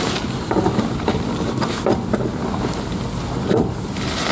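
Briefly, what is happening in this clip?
A few scattered metallic clicks and knocks as a wheel wrench is fitted to and turned on the front wheel nuts of a tractor, with light shuffling movement in between.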